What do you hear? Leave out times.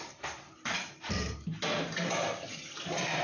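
Steel dishes and a steel serving spoon clinking and knocking as rice is dished onto a metal plate.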